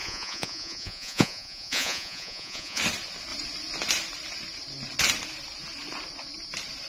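Footsteps pushing through forest undergrowth: about seven irregular crunches and rustles of dry leaves and stems, the loudest sounds, over a steady high-pitched drone of insects.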